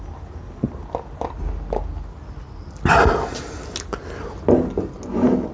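A man drinking lager from a heavy glass beer mug: faint mouth clicks and swallowing, with a louder sip about three seconds in. Near the end, the thick-bottomed glass mug is set back down on the table with a knock.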